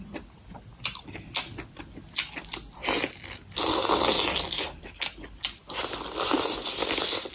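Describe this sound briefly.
Close-up eating sounds: biting into and chewing mouthfuls of rice and bone-in chicken eaten by hand.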